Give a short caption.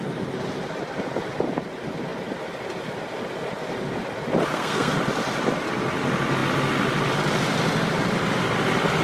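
A Bandit Model 100 wood chipper's Cummins 4B diesel engine, running at a low idle with a few clunks.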